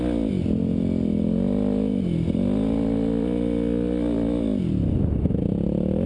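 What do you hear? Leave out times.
Yamaha WR250 dirt bike engine running under the rider's throttle.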